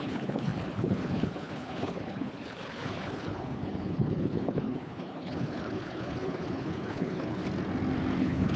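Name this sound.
engine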